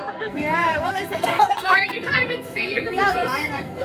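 Chatter of several people talking at once, their voices overlapping with no single clear speaker.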